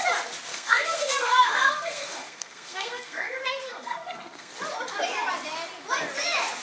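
Lively overlapping chatter of children and adults, with excited exclamations that come and go throughout.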